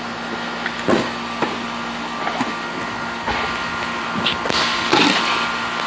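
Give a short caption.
A rubber playground ball thumping a handful of times on concrete as it is bounced and thrown, over a steady background hum.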